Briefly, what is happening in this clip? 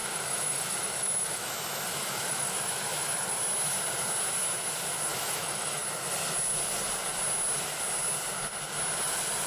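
Westland Sea King helicopter running on the ground with its twin Rolls-Royce Gnome turboshaft engines going and its rotors turning: a steady turbine whine over the rotor noise.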